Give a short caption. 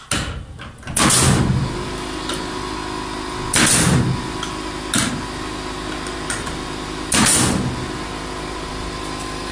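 Pneumatic nail gun driving 2.5-inch nails into wooden cross braces against floor joists.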